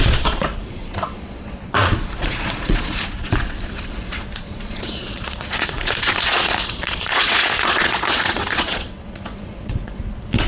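Plastic-foil wrapper of a 2018 Bowman Chrome hobby pack crinkling as the packs are handled and one is torn open by hand, the crinkling heaviest and most continuous for a few seconds past the middle.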